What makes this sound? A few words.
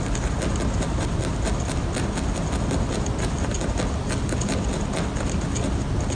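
felting needle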